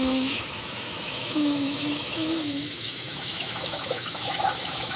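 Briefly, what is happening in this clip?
Kitchen faucet running as raspberries are rinsed in their plastic container.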